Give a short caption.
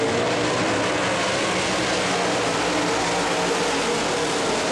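Several dirt late model race cars' V8 engines running at racing speed around the oval, making a steady, loud drone of overlapping engine notes.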